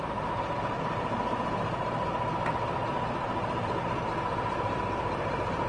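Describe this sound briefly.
BR Class 14 diesel-hydraulic shunter's Paxman Ventura diesel engine running steadily as the locomotive hauls a coach along the track, with a steady high-pitched whine over the engine note.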